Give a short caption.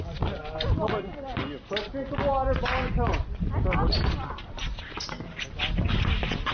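Basketballs bouncing irregularly on a gym floor, several sharp thuds scattered through.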